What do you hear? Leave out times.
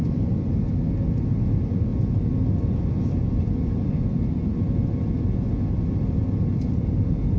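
Airbus A320 jet engines at takeoff thrust, heard inside the cabin by a window over the wing.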